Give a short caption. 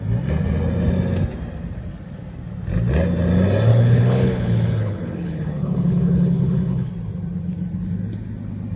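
An off-road tube-frame proto buggy's engine revving up and down again and again as it crawls over rough ground.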